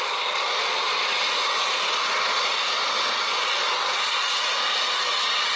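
F-35B's Pratt & Whitney F135 jet engine and shaft-driven lift fan at high thrust in a hover, exhaust nozzle swivelled down: a loud, steady rushing jet noise with strong hiss that does not change.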